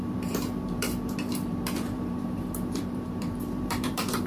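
Metal spoons clinking and scraping against a ceramic soup bowl and plates, a scatter of sharp taps with a cluster of them near the end.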